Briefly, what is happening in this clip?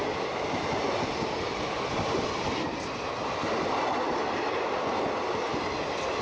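Passenger coaches of an express train rolling past at speed, wheels clattering over the rail joints.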